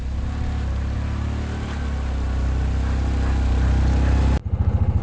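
Engine of a tracked side-by-side UTV running as it drives through deep snow, a steady low hum growing louder as it approaches. Near the end the sound cuts abruptly to a louder, fast, even pulsing.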